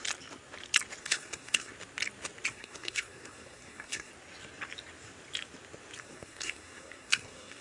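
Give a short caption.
Close-miked chewing and mouth sounds of a person eating mutton biryani by hand: a steady run of short, wet clicks.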